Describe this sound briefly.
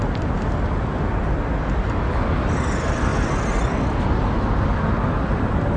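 Steady outdoor road-traffic noise.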